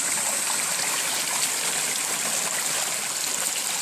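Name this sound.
stream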